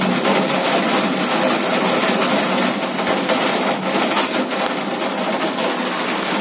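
Steady rain pattering: a dense, even hiss of many small drop taps, easing slightly partway through.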